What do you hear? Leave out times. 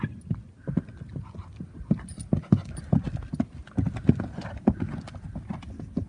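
Hoofbeats of a Thoroughbred horse cantering and jumping on sand footing: an irregular run of dull thuds.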